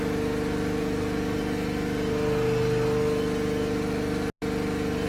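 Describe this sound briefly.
Electric drain-cleaning machine's motor running steadily, spinning a cable that is being fed into a catch basin against a hard blockage.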